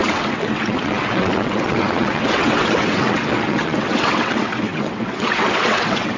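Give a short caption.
Wind gusting against the microphone in repeated swells over choppy water.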